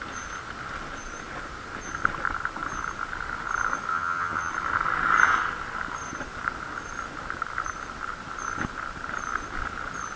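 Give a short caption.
Muffled bicycle riding noise heard through a camera's waterproof case.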